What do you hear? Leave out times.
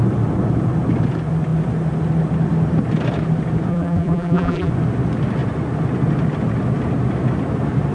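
Car engine and road noise heard from inside a moving car, steady with a low engine drone.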